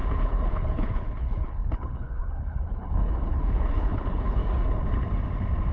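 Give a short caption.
Wind rushing over the microphone with the roar of a Bolliger & Mabillard floorless steel roller coaster train running along its track at speed.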